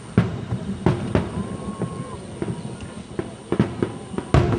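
Aerial fireworks shells bursting: a run of sharp bangs at uneven intervals, several close together early on, a pause, then more, with strong ones near the end.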